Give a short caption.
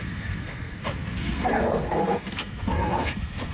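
Cockatoo mimicking a dog's bark, giving several short, rough barks in uneven bouts.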